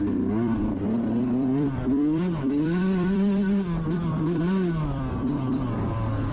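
Off-road motorcycle engine revving up and down as it is ridden hard, its pitch rising and falling repeatedly as the throttle is opened and closed.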